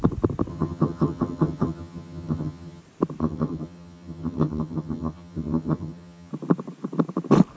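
Muffled underwater sound from a GoPro in its waterproof housing on the pond bottom: bursts of rapid clicking and crackling come and go. Near the end a loud rushing surge of water noise, as the bass takes the grub and is hooked.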